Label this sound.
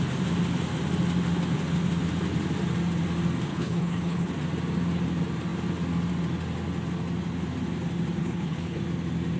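combine harvester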